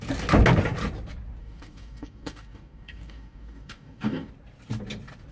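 Knocks and clunks from the body of a parked van, heard from inside its cab, as scrap is handled around it: a heavy clunk with a short rattle about half a second in, then a few lighter knocks later on.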